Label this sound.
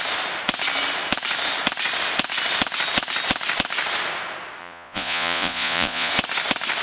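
rifle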